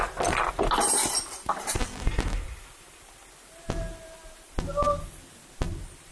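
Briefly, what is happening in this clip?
Handling noise on a phone's microphone: rubbing and irregular knocks from fingers on the phone.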